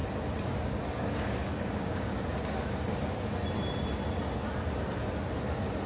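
Steady low background rumble of city or station noise, with faint voices mixed in.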